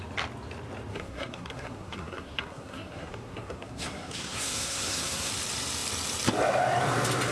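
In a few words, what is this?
soybean grinder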